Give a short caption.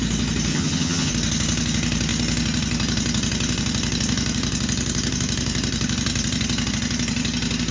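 Can-Am ATV engine breathing through an aftermarket GSE Performance exhaust, running at a steady speed with an Attitude Industries fuel controller installed.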